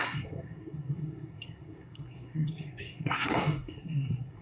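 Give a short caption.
A metal spoon scraping and clinking against a ceramic baking dish while spreading sauce-coated penne.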